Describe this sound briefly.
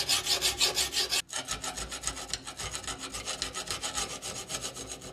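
Flat hand file rasping along the rusty steel blade of a 1913 bayonet clamped in a vise, in quick, even strokes with a few short pauses.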